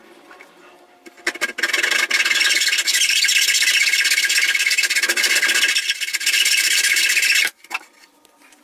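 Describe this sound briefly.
Hacksaw cutting across a pine pallet board in rhythmic back-and-forth strokes, in three runs with short pauses, cutting off a marked corner so it can be rounded.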